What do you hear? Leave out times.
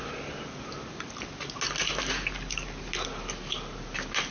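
Close-miked chewing of a mouthful of burrito bowl and tortilla chips, with scattered crisp crunches and mouth clicks.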